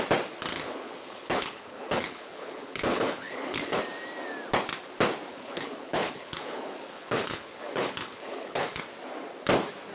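Aerial fireworks bursting one after another: loud, sharp bangs about one or two a second, some in quick clusters of two or three.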